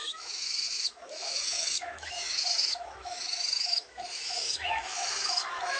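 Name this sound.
budgerigar chick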